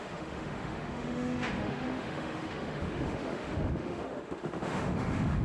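Jet airliner's engines running, a steady heavy rumble and hiss that grows louder over the last second or two.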